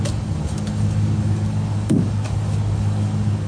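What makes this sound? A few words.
lacrosse ball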